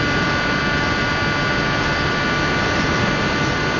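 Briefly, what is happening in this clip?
Model airplane's motor and propeller heard from its onboard camera: a steady multi-tone whine over rushing air.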